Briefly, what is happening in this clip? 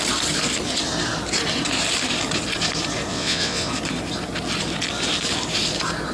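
Origami paper rustling and crackling as hands fold, crease and tuck the folded units into one another, with small sharp ticks from the paper now and then.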